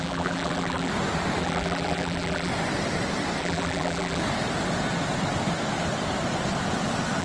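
Steady rushing of the Selkefall waterfall, several streams of water pouring down rock steps into a pool.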